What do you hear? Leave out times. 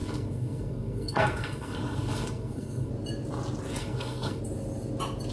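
Chopped nut filling being sprinkled by hand over phyllo sheets in a round aluminium baking tray.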